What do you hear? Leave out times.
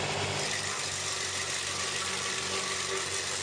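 Kubota L275 tractor's diesel engine running, driving a homemade PTO stump grinder.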